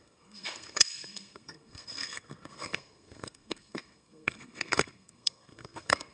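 Clicks, knocks and rustling from things being handled close to the microphone, with one sharp knock about a second in.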